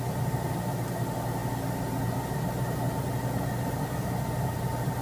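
An engine running steadily with a low, even hum and a faint steady whine above it.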